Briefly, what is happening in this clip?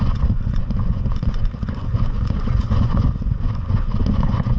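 Riding noise on a fast downhill trail descent: a continuous low rumble of wind on the microphone, with rapid, irregular clatter and rattling from wheels and gear going over rough, rocky ground.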